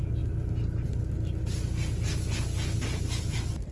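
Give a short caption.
Chicken skewers sizzling on a hot grill over a steady low rumble.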